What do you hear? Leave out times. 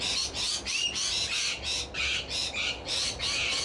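Parrots calling.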